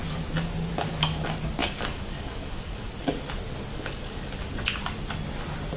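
Mouth sounds of eating corn on the cob: biting into the kernels, then chewing with irregular small clicks and crunches.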